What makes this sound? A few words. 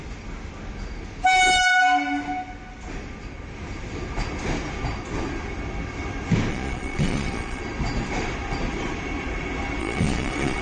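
train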